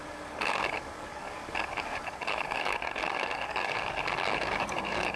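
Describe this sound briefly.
Off-road 4x4 crawling over granite boulders: its engine running with a steady high whine, and scattered knocks and rattles as the vehicle climbs the rocks.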